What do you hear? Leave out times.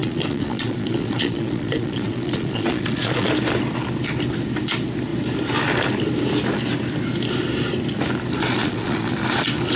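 A person biting into and chewing tortilla taco boats: faint, irregular wet mouth clicks and smacks over a steady low hum.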